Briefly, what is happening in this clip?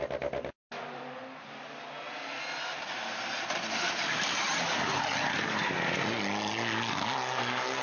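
Rally cars at speed.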